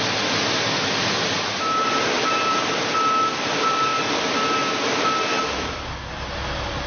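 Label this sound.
reversing alarm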